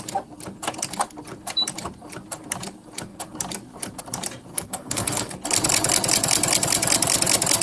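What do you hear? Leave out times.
Baby Lock sewing machine stitching through pinned cotton fabric, faint.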